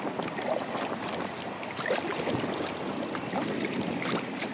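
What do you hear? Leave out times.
Water lapping and splashing around a rowed inflatable dinghy.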